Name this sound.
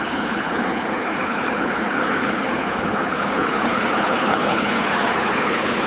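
traffic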